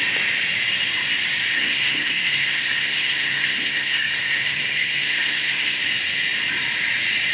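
Steady high-pitched chorus of night insects: an even hiss with a few held ringing tones, nothing else standing out.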